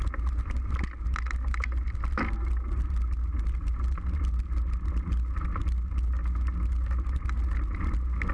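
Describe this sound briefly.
Mountain bike ridden fast on a dirt forest trail, heard from a mounted camera: a steady low rumble of wind and tyre noise on the microphone, with frequent sharp knocks and rattles as the bike jolts over bumps and roots.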